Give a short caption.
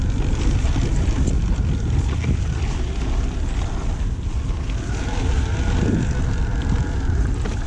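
Wind buffeting an action camera's microphone as an electric mountain bike rolls along a dry dirt trail, mixed with the rumble of its tyres on the dirt.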